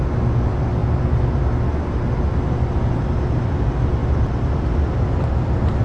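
Steady low rumble of a distant vehicle over night-street background hiss, with a few faint ticks near the end.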